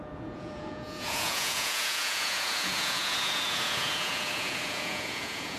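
A loud compressed-air hiss from the stationary passenger coach's air brakes starts suddenly about a second in. A whistling tone inside it falls steadily in pitch as the hiss slowly dies away. It is typical of the brakes releasing before the train pulls out.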